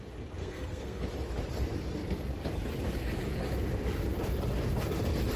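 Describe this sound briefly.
Passenger railroad cars rolling past close by.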